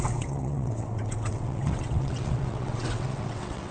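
German shepherd splashing and mouthing at water in a shallow plastic tub, with scattered short splashes. A steady low hum runs under it and stops shortly before the end.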